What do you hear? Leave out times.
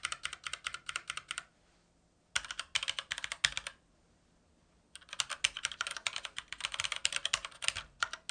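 Typing on an ErgoDox EZ split keyboard fitted with light, linear Gateron White switches: fast runs of keystrokes broken by a few short pauses.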